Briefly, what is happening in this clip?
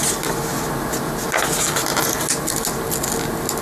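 Paper stickers and a sticker sheet being handled on a planner page.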